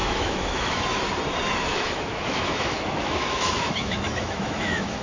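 Loud, steady rumbling noise with a few faint high squeals, about one and a half and three and a half seconds in.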